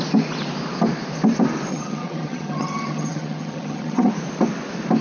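Scattered sharp knocks and clicks, about a dozen at irregular intervals, from gear being handled in a small fishing boat, over a faint steady buzz of swamp insects.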